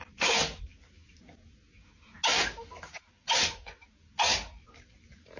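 Domestic cat sneezing four times, short sharp sneezes, the last three about a second apart.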